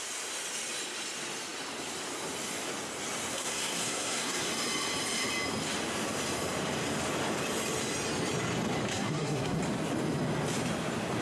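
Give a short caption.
Double-stack intermodal well cars rolling slowly past, steel wheels on rail with a steady rolling noise, a thin high squeal and occasional clanks.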